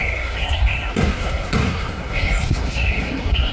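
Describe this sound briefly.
Outdoor ambience: birds singing in short repeated phrases over a low steady rumble of wind on the microphone, with a few faint clicks.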